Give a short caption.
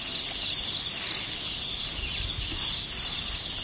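Insects droning steadily at a high pitch, with a few faint, short calls or knocks now and then.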